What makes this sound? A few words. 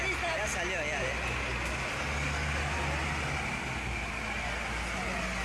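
diesel engine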